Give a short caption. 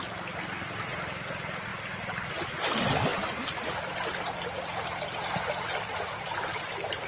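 Fast-flowing river water running steadily.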